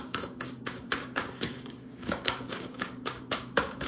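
A deck of tarot cards being shuffled by hand: an irregular run of short, crisp card clicks, a few each second.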